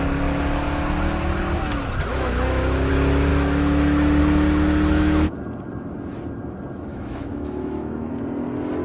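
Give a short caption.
Several police sirens wailing and yelping over car engines.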